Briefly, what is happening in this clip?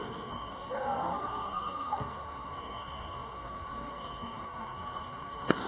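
Crickets chirring in a steady, high, unbroken chorus.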